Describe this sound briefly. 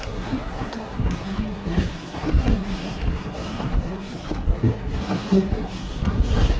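Gusty wind buffeting the microphone, with small waves slapping against the hull of a small boat.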